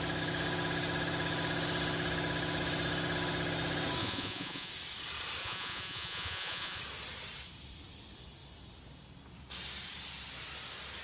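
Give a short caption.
Gravity-feed spray gun hissing as it sprays metallic flake gelcoat, in long passes broken by several short pauses.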